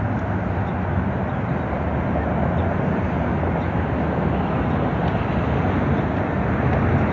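Steady low drone of a distant tugboat's diesel engines as it pushes barges.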